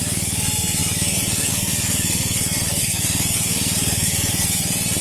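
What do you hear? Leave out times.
Water pump running steadily, a constant hum under a loud, even hiss of rushing water as the pond is pumped down.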